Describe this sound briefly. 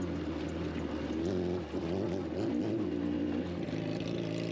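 Motorcycle engines, among them a 2008 Suzuki Hayabusa's inline-four, riding off-road. The engine pitch repeatedly rises and falls as the riders rev and ease off over rough ground.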